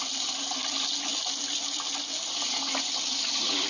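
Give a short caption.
A steady stream of water pouring from above and splashing on a small wet dog's coat and the stone floor as she is rinsed off, with a faint steady low hum underneath.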